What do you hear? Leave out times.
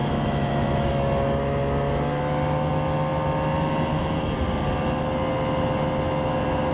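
Snowmobile engine running steadily under load, its pitch dropping and climbing again a few times as the throttle is eased and reopened.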